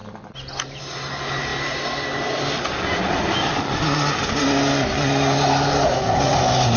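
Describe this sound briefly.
Rally cars driven flat out on a tarmac special stage, the engine note climbing and dropping again and again through gear changes and corners as each car approaches, passes and pulls away.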